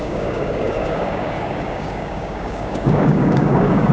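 Dining-table ambience: a steady background hiss with a few faint cutlery clinks. About three seconds in it steps up abruptly to a louder, deeper steady rumble.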